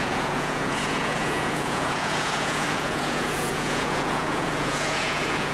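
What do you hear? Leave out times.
Noisy hockey-arena ambience during play: a steady low hum under a general wash of crowd and game noise, with several hissy swells.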